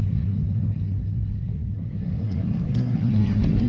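Ford 302 V8, running on a lawnmower carburetor, heard from inside the car's cabin while driving. The engine note eases off about halfway through, then grows louder again.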